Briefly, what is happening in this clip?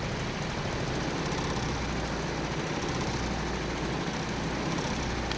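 Go-kart engines running at idle, the driver's own kart close and loudest, a steady rough small-engine sound.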